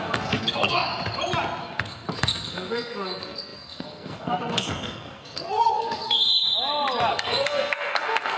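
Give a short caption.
A basketball being dribbled and bouncing on a hardwood gym floor, mixed with players calling out. Everything echoes in the large gym.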